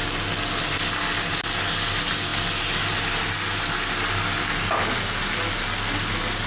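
Hot oil sizzling steadily in a wok as food fries and is stirred with a wooden spatula. One sharp knock about four and a half seconds in, with a few fainter clicks.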